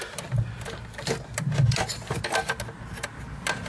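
Irregular small clicks and taps of wires and connectors being worked loose by hand from an RV power converter's terminals, about eight sharp clicks in four seconds.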